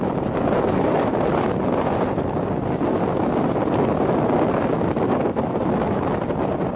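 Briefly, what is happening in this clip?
Strong wind blowing across the camcorder's microphone: a loud, steady rushing without a break.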